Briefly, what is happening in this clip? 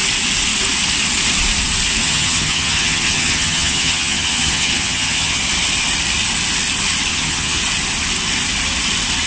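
Fountain with many vertical water jets gushing and splashing back into the basin: a steady hiss of falling water.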